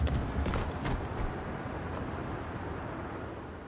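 A man hit by a car tumbling on the asphalt: a few scattered knocks in the first second or so, over a rumbling tail from the crash that steadily fades away by the end.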